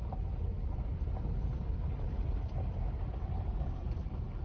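A car driving slowly over a packed, tar-bound gravel road, heard from inside the cabin: a steady low rumble of tyres and engine, with a few faint ticks scattered through it.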